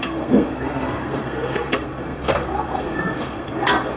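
A fork and spoon clinking and scraping against a plate while eating: a handful of separate clinks, the loudest about three and a half seconds in.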